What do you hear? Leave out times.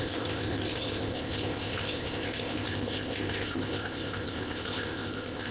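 Aquarium filter running: a steady trickle and splash of water into the tank, with a steady low hum underneath.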